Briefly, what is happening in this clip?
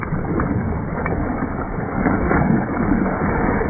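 Muscovy duck bathing in shallow water, splashing and beating its wings on the surface.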